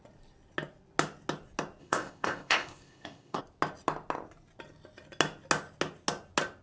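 Wooden mallet striking a red-hot leg of 1/8-inch steel plate over the anvil horn to bend it. A steady run of about twenty knocks, roughly three a second, starting about half a second in.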